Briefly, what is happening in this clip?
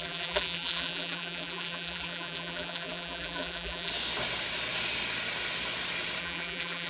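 Raw boneless chicken thighs sizzling as they go into hot olive oil in a skillet to be seared.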